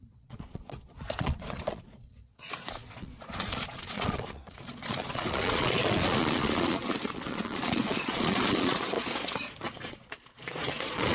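Woven feed sacks being handled and dragged across a van's load floor: a few knocks at first, then a long scraping, rustling drag that swells twice, and a sharp knock near the end.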